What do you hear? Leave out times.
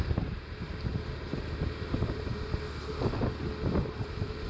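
Wind buffeting the microphone in irregular gusts over the steady low running of a BMW R1150RT's flat-twin boxer engine, with tyre spray hissing off the wet road.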